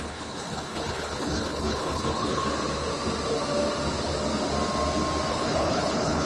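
Hamburg DT3-E U-Bahn train running through a tunnel, heard from the driver's cab: a steady rumble of wheels and running gear that grows gradually louder, with a faint high whine coming and going.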